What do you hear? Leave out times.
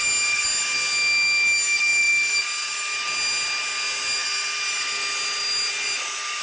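1325 CNC wood router's spindle whining at speed as its bit cuts grooves into a wooden door panel, over the hiss of the bit chipping wood. The sound is steady but shifts abruptly several times.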